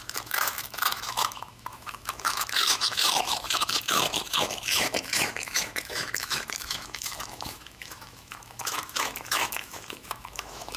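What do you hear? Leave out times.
A dog crunching and chewing hard, dry toasted-bread rusks close to the microphone.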